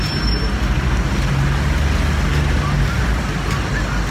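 Street noise: a steady low rumble of road traffic, swelling slightly around the middle.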